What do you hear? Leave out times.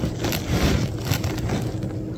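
Wind rumbling on the microphone while small waves slap and knock against a plastic sit-on-top kayak hull, with a couple of sharper knocks.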